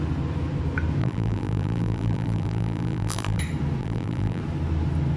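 A steady low hum runs throughout, with light clinks of a metal spoon against a ceramic plate and a wooden spoon about three seconds in as a piece of cooked meat is pressed.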